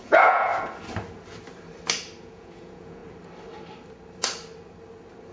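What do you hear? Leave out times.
A small dog barking.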